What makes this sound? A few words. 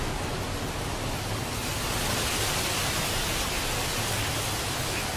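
noise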